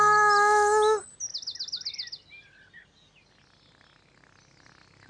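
A loud held note, one steady pitch, that stops about a second in. It is followed by a quick high birdsong trill of about eight chirps a second and a few scattered chirps, then near quiet.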